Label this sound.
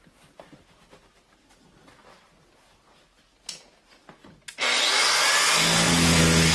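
angle grinder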